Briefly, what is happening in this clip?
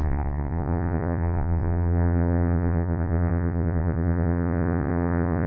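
Pro Mod Camaro's ProCharger-supercharged big-block Chevy V8 running very loud at full throttle on a drag pass.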